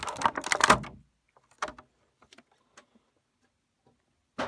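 Clear plastic bag crinkling as a toy is handled inside it for about the first second, then a few faint taps and a short rustle near the end.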